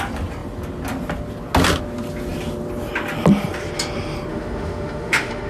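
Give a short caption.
Front-loading washing machine's stainless steel drum, holding one towel, spun by hand.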